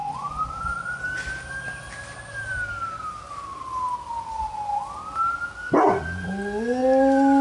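Ambulance siren wailing, slowly rising and falling in pitch. About six seconds in there is a sudden loud sound, and then a bullmastiff starts howling along with the siren, its howl rising in pitch.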